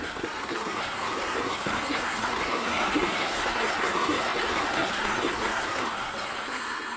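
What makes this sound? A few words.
running water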